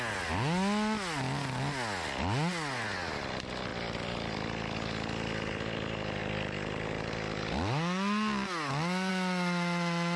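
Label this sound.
chainsaw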